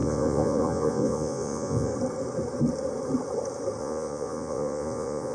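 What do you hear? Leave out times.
Steady underwater noise from diving helmets: a continuous rush and crackle of air bubbling out of them and rising through the water.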